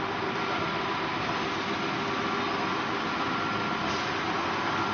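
Steady hum and whir of automated solar panel assembly line machinery, with a short hiss of compressed air venting about four seconds in.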